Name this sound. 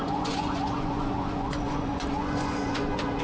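siren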